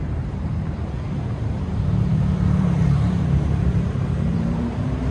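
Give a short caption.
Steady city street noise with a motor vehicle's engine hum.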